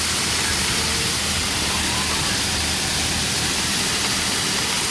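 Steady rushing noise with a low hum from the car wash equipment running in the bays. A short whine sounds twice, about half a second in and near the end, as the pay station's bill acceptor draws in banknotes.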